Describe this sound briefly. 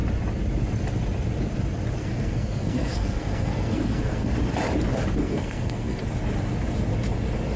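Steady low rumble of an SUV's engine and tyres on brick paving, heard inside the cabin while driving slowly.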